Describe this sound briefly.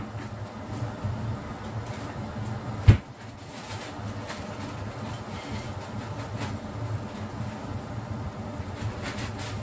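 Spatula scraping and knocking intermittently in a nonstick wok of thick, cooking tomato and plum chutney.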